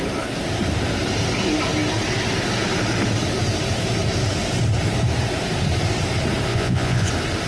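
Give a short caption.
Outdoor field audio from the landing site.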